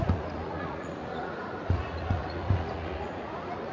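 Basketball bouncing on a hardwood court: three quick bounces about two seconds in, over the murmur of the arena crowd.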